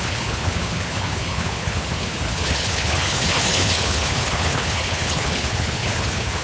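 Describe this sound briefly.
Wind blowing through garden foliage in gusts.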